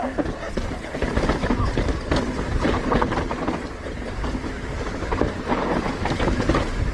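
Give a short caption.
Mountain bike descending a rough, steep dirt trail: the frame and drivetrain rattle and the tyres crunch over dirt, roots and rocks. Dense clicks and knocks ride on a steady low rumble.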